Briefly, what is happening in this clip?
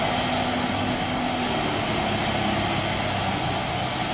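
Twin jet engines of a widebody Airbus A330 running steadily at idle thrust while it taxis.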